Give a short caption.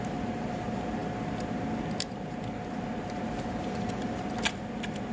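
Steady mechanical hum with one constant tone, with a few light clicks as a plastic wiring-harness clip is worked loose from a truck's frame by hand.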